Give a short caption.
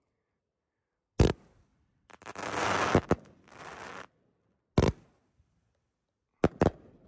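Dominator 'Domination' 42-shot pro-level firework cake firing, loud.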